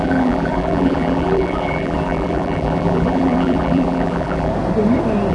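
A voice speaking over the steady road and engine noise of a moving car, heard from inside the cabin.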